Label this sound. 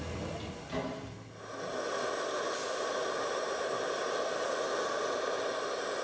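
steam locomotive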